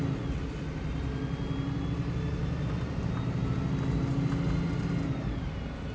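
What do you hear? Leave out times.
Retrofitted Cummins diesel engine of an MAN 18.240 / Alexander Dennis Enviro300 single-deck bus, heard from inside the saloon. It runs at a steady, even note.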